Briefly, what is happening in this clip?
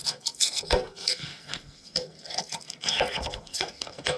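Metal hand tools working on threaded steel studs: a wrench scraping and clicking as stud extenders are turned onto a generator carburetor's mounting studs, in irregular taps and rubs.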